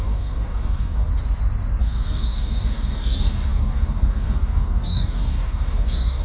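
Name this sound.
bird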